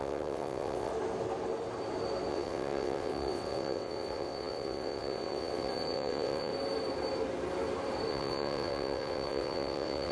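Historic Bernina Railway train rolling through a tight curve, its wheels squealing a thin, high, steady note from about two seconds in over the running noise.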